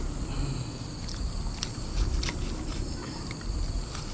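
A knife cutting through crispy battered fried pork on a wooden chopping board, giving scattered crunches and taps.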